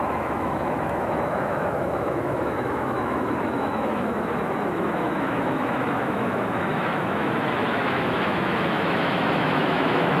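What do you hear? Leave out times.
Jet airliner taking off and climbing away: a continuous engine roar.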